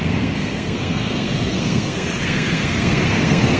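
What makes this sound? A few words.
ocean waves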